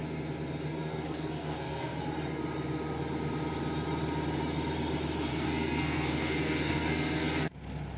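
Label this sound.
combine harvester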